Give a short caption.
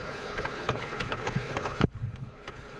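Rapid typing on a computer keyboard: irregular key clicks over a steady hum.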